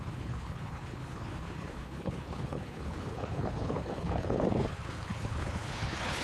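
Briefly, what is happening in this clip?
Motor scooter engine running steadily while riding along a road, with wind buffeting the microphone.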